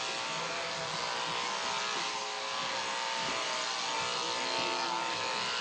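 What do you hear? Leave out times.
Electric sheep-shearing handpieces running steadily as two shearers cut the fleece off sheep, a continuous even machine buzz with the comb and cutter working through wool.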